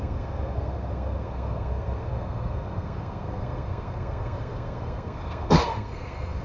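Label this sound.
cough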